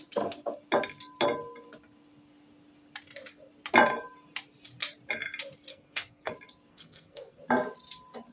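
Knife slicing small unripe green figs by hand: irregular sharp clicks and taps as the blade cuts through and the rounds drop onto a plate, with a louder tap about three and a half seconds in and again near the end.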